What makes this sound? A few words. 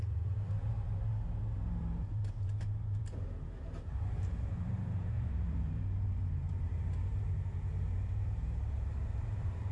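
boat engine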